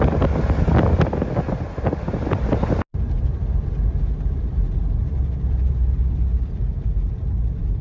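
Strong wind buffeting a phone microphone in gusts. After an abrupt cut about two and a half seconds in, it gives way to a steadier low rumble.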